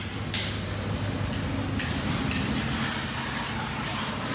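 Water from a pressure washer hissing as it sprays onto the truck, swelling and easing, with a few short clicks and a steady low hum underneath.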